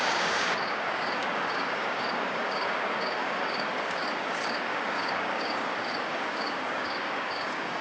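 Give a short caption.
A diesel-hauled passenger train rolling past, its trailing locomotive and wheels on the rails.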